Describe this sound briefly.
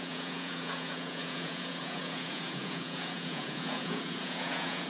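Greenworks 1600 PSI electric pressure washer running and spraying water: a steady motor whine under a hissing spray.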